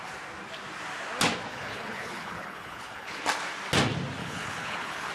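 Ice hockey play in an indoor rink: three sharp knocks of stick, puck and boards, about a second in, about three seconds in and half a second later, the last the loudest and boomiest, over a steady rink hum with voices.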